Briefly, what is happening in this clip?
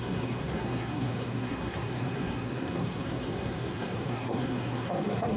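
Steady hiss of an indoor pool hall.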